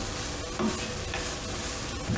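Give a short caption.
Wooden spatula stirring and scraping grated coconut and jaggery in a hot non-stick pan, with a steady sizzle and several sharp knocks of the spatula against the pan.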